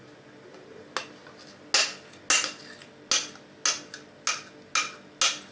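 A kitchen utensil knocking against the rim of a mixing bowl while cheesecake filling is scraped out of it: a faint knock about half a second in, then sharp clicks about two a second from about one and a half seconds in.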